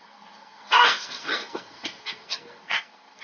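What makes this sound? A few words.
dog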